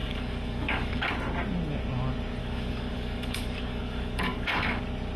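Scissors snipping Dacron sail tape and hands handling the stiff sailcloth: a handful of short, crisp snips and crinkles over a steady low hum.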